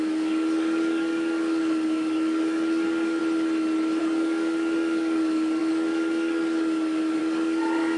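Steady machine hum at one constant pitch with overtones, unchanging throughout.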